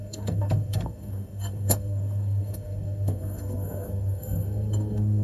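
Scattered sharp metallic clicks and taps of a spanner being worked in around the fan bolts in an engine bay, the loudest about one and a half seconds in, over a low steady hum.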